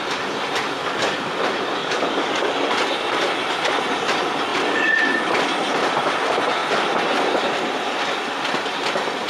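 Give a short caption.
Railway carriage running over the rails with continuous clickety-clack, and a repeated knock from a flat spot worn on one of the coach's wheels.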